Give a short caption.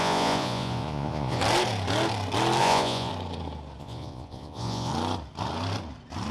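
Modified pickup truck's engine revving hard over and over as it races a dirt rough-truck course, the pitch climbing and dropping sharply each time the throttle is opened and closed.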